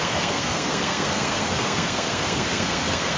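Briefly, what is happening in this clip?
Shallow creek water rushing steadily over rocks and riffles, an even rush with no breaks.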